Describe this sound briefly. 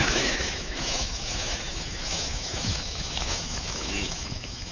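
A hand rummaging through thick grass, the blades rustling and brushing in uneven swells.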